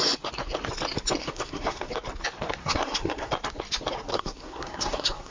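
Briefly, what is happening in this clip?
Wet mouth sounds of eating enoki mushrooms in chili oil, close to a clip-on microphone: chewing and slurping of the mushroom strands, with many quick clicks and smacks.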